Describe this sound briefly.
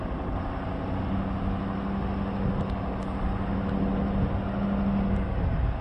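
Plow truck driving slowly, its engine running with a steady rumble of road and wind noise and a hum that shifts pitch a few times.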